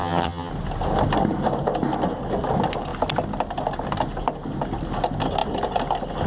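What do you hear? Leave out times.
A fishing boat's engine and deck machinery running steadily, with frequent knocks and slaps as freshly caught mackerel land and flap in a steel chute.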